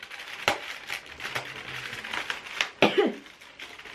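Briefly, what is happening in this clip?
Cadbury Dairy Milk chocolate advent calendar being opened: the cardboard door and the plastic tray inside crackle, crinkle and click as a chocolate is pried out.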